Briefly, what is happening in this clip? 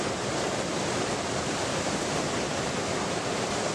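Steady rush of a fast-flowing stream running over rocks.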